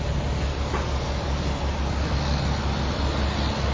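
Motor vehicle engine running steadily: a low, even hum with traffic noise over it.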